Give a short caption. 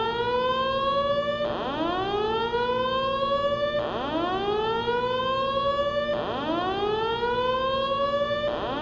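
Simplex voice-evacuation whoop tone sounding through a wall-mounted speaker.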